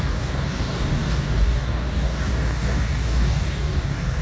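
Steady low rumble of a car driving slowly, its engine and road noise heard from inside the cabin.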